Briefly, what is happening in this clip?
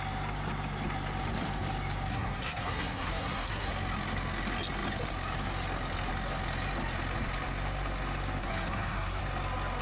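Mini bulldozer engine running steadily under load, with scattered clanks and scraping over the engine hum.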